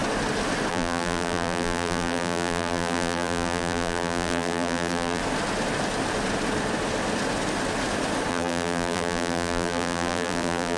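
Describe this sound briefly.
International 856 tractor and New Holland 36 pull-type forage chopper running together as they chop green grass: a loud, steady machine drone of engine, drive and chopper that never lets up.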